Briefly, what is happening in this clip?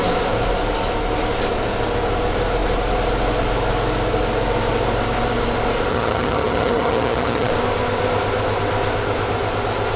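Cabin noise of a Mercedes-Benz Citaro G articulated city bus as heard from a passenger seat: the diesel engine and drivetrain running with a steady low rumble and hum, with light rattles from the interior fittings.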